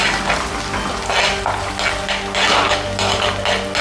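Garlic, ginger and curry leaves frying and sizzling in hot coconut oil as a metal spoon stirs and scrapes them around a black chatti pot, about three scraping strokes a second.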